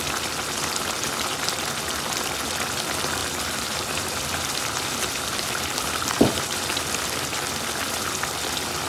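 Chicken and bottle gourd curry simmering in a wok, a steady crackling sizzle of the liquid cooking. There is one short knock about six seconds in.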